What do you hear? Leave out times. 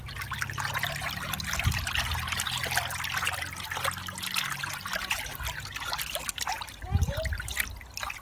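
Hands swishing and sloshing water in a plastic tub, mixing in just-added gelling powder while it is still liquid.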